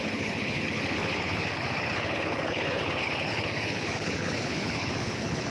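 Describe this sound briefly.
Floodwater pouring over a concrete weir and churning through the rapids below it.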